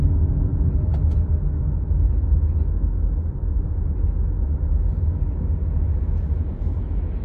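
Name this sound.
car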